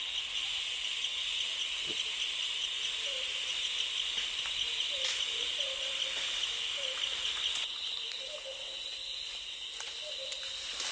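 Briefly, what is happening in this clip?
Forest ambience: a steady high-pitched insect drone.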